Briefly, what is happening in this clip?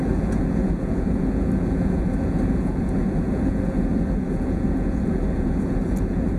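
Airliner engine and cabin noise heard from inside the passenger cabin, a steady deep rumble that neither rises nor falls.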